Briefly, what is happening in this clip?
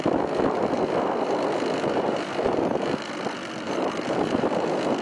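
Engine of the vehicle carrying the camera running steadily as it drives along a rough dirt road, with road noise and jolts from the uneven surface.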